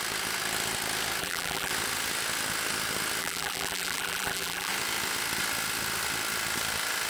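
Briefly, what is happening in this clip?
Milwaukee M18 3/8-inch mid-torque cordless impact wrench hammering steadily under load on a torque tester, driving through a 3/8-to-1/2-inch impact adapter.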